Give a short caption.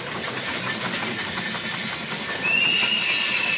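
Onlookers whistling at the straining bullocks.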